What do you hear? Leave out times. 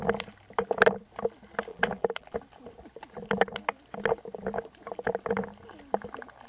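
Muffled sea water heard through an underwater camera's housing: sloshing, with many irregular clicks and knocks.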